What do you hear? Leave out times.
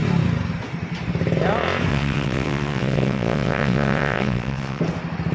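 Bajaj Pulsar NS160 FI single-cylinder engine running at idle.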